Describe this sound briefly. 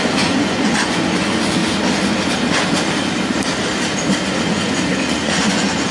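Vintage Pullman carriages of a steam-hauled train rolling past, their wheels making a steady rumble on the track.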